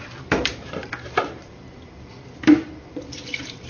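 A handful of light drips and taps from a plastic bucket of thick homemade liquid soap and its wooden stirring stick, spread over a few seconds, the loudest plop about two and a half seconds in.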